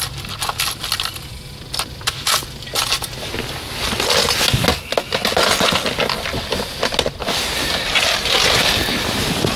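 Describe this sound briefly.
Hard plastic tackle clattering and clicking as someone rummages through a bass boat's console compartment for a replacement jerkbait.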